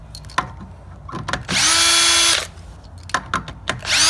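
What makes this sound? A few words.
cordless drill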